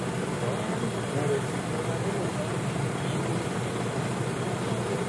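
Steady low rumble of background noise, like a distant engine or traffic, unchanging throughout.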